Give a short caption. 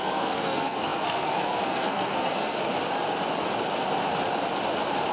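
Sathodi waterfall, several strands of water falling onto rock and into a pool.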